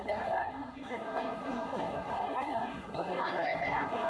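Excited chatter of several young women's voices overlapping, with laughter.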